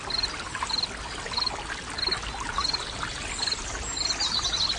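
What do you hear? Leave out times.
Running water, like a stream, flowing steadily with birdsong over it.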